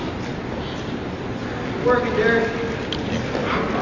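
A voice calls out briefly about two seconds in, over a steady background hubbub of people in a hall during a grappling match.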